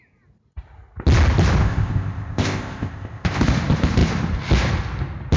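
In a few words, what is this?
fireworks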